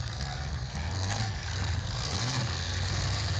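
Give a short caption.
Demolition derby cars' engines running and revving hard as they manoeuvre and ram each other, their pitch stepping up and down, over crowd voices.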